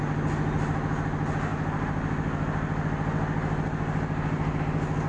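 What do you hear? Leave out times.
Steady mechanical hum with a low drone under a dense rushing noise, unchanging throughout.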